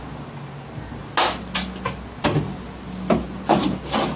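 About six light knocks and clicks at irregular spacing, the first and sharpest about one and a half seconds in: a doorway pull-up bar knocking in its frame as a person hangs and swings from it.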